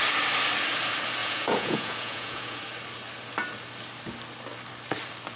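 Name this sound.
sizzling food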